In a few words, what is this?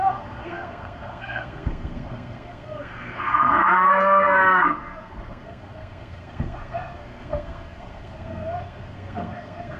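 human voice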